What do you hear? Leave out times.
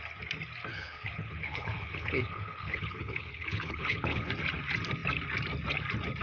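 Epoxy paint mixed with hardener and thinner being stirred with a stick in a metal tin: steady sloshing and swirling of the thin liquid, with many small knocks and scrapes of the stick against the tin, as the three parts are blended evenly.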